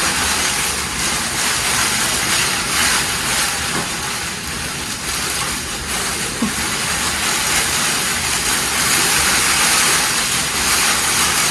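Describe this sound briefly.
Rustling and scuffling of a litter of Petit Basset Griffon Vendéen puppies tugging and tumbling over a fabric play tunnel on a hard floor, a continuous rustle that swells and eases as they wrestle.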